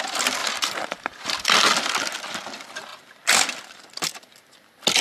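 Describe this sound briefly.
A series of sharp cracks and knocks at irregular intervals, with stretches of rustling between them, as of objects being handled or broken.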